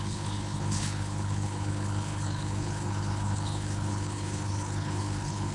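Small electric aquarium air pump humming steadily while it pushes air through an airstone into a bag of water, oxygenating the water and inflating the bag for transporting fish.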